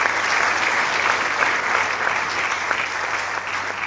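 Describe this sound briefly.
An audience applauding steadily.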